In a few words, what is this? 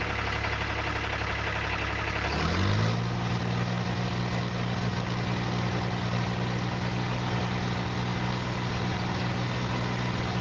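tractor engine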